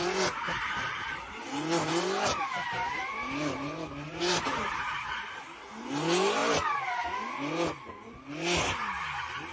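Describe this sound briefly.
Drifting cars.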